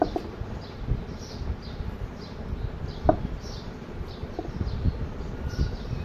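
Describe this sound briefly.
Hands mashing boiled jackfruit seeds against a grinding stone, with soft repeated rubbing and scraping strokes.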